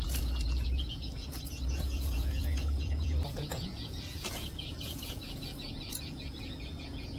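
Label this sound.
wind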